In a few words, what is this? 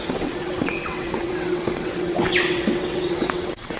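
insects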